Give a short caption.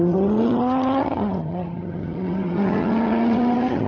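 Sports car engines revving and accelerating hard, the pitch climbing in repeated rising pulls through the gears and dropping back between them.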